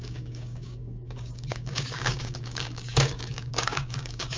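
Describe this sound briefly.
Foil trading-card pack wrappers being torn open and crinkled by hand, in repeated bursts of rustling with a few sharp clicks, over a low steady hum.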